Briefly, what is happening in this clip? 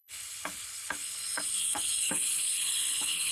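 Sharp knocks at irregular intervals, like a hammer or mallet striking timber during work on a wooden house frame.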